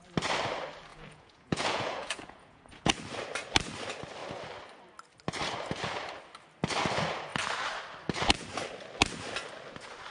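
A rifle fired repeatedly at steel targets, about ten sharp shots spaced roughly a second apart with a lull in the middle, each followed by a short echo.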